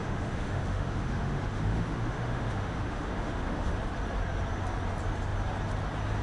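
Steady city street ambience of traffic, with a continuous low engine hum underneath.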